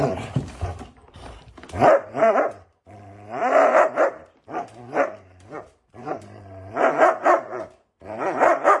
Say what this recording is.
Sound effects > Animals
Malinois Dog Barking Growling in Play
Dog play-fighting with owner, pulling a tug toy while bar-growling. First bark is a reaction to being told to let go. Starting with sample 34,669 is a continuous recording of the dog growling while pulling a bite tug toy. The dog grabbed the toy with its left side and front of the muzzle. Pawsteps on carpet and wooden floor can be heard. Some kind of automatic noise reduction seems to be applied by the recording iPhone.